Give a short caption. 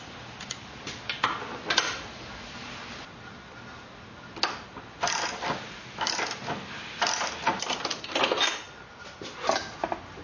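Hand tools working on the bolts of a motorcycle's rear monoshock mount: spells of quick metallic clicking and clanking, with sharp taps of metal on metal.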